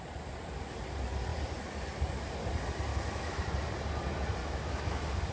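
Low, steady outdoor rumble that slowly grows louder.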